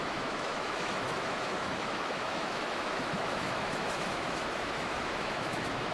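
Strong wind rushing steadily through the forest, an even noise with no single event standing out.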